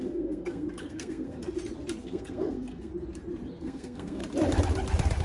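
Racing pigeons cooing, a continuous low warbling murmur. Near the end, a louder low rumble and rustle joins in.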